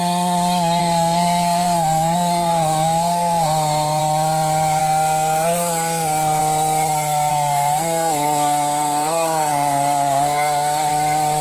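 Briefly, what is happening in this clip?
Stihl 500i, a fuel-injected two-stroke chainsaw, running at full throttle in an Alaska chainsaw mill, ripping lengthwise through a big leaf maple log. A steady, high engine note that wavers slightly in pitch now and then.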